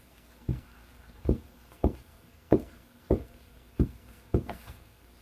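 Glue stick rubbed in repeated strokes over a small torn scrap of paper lying on a cutting mat. It makes about eight soft, dull knocks, a little under two a second.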